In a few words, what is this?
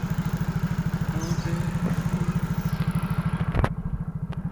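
motorcycle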